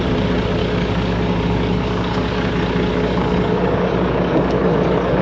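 Åkerman tracked excavator's diesel engine idling steadily, its hydraulic breaker not hammering.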